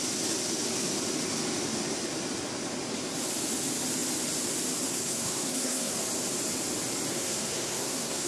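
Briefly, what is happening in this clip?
LDPE blown film extrusion line running: a loud, steady rush of air and machine noise.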